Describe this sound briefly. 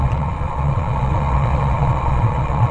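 Wind rushing over the microphone of a GoPro on a moving road bike: a loud, steady rumble that goes on without a break.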